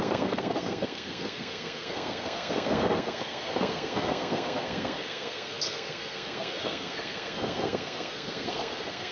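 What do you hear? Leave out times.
Wind buffeting the microphone, with scattered clicks from the camera being handled.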